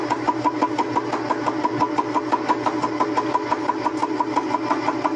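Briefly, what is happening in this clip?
Milling machine running and cutting metal with an improvised cutter.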